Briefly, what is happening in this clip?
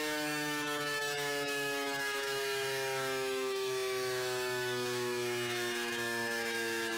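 DS977 electric motor siren starting up after a few faint clicks.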